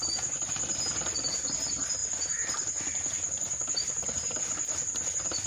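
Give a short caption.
Steady, high, finely pulsing chirring of insects such as crickets.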